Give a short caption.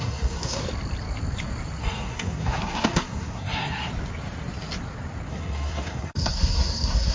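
Insects trilling outdoors in steady high-pitched tones over a low rumble.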